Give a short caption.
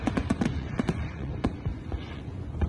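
Fireworks display.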